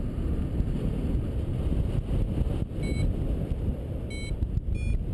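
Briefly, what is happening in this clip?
Airflow buffeting the microphone in flight.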